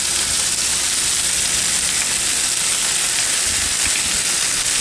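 Steady sizzling of food frying on a hot Blackstone flat-top griddle, as cream is poured into a hot skillet of mushrooms, onions and bacon.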